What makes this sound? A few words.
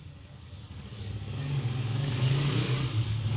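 parakeet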